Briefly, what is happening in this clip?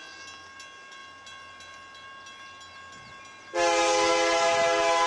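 Union Pacific SD70M diesel locomotive's Nathan K3HA air horn sounding for a grade crossing.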